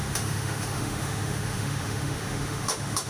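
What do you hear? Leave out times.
Chicken masala sizzling steadily as it fries in a steel kadai on a gas burner, over a steady low hum, with a few sharp metal clicks from the pan and spatula.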